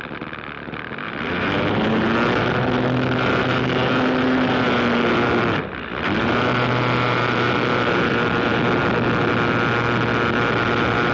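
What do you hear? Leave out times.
Aircraft engine droning at a steady pitch.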